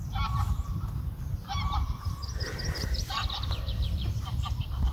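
Geese honking in flight: a run of repeated calls, thickest in the middle, with a low wind rumble on the microphone.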